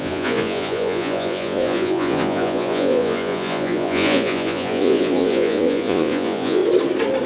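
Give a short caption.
A loft full of domestic pigeons cooing continuously, many birds overlapping, with scattered sharp clicks and runs of short high chirps over it.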